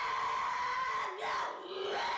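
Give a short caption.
A woman retching loudly into a toilet bowl.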